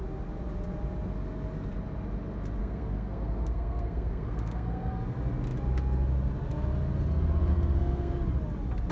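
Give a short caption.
Scania K360 coach's rear-mounted diesel engine accelerating, heard from inside the passenger saloon, over a steady road rumble.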